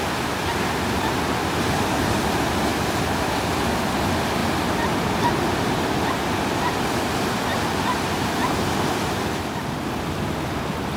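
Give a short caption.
Small ocean waves breaking and washing up a sandy beach.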